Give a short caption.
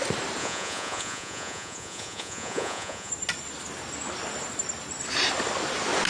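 Chopping with a blade.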